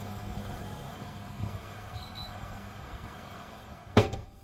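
Steady low hum of the running oven and lit gas hob, with one sharp clunk about four seconds in as the oven is opened and the roasting tray taken out.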